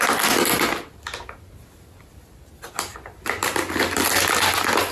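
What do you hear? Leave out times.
Foil blind-box wrapper crinkling and tearing as it is pulled open by hand.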